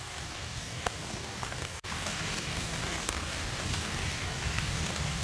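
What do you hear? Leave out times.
Steady rain falling, an even hiss with scattered sharp ticks of single drops.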